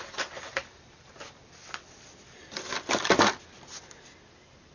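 Carded Hot Wheels cars being handled in a cardboard shipping case: plastic blister packs and card backs rustling and clacking against each other and the box in several short bursts, loudest about three seconds in.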